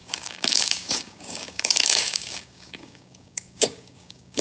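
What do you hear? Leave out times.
Glossy slime being kneaded and pressed by hand, giving irregular sticky crackles, clicks and pops.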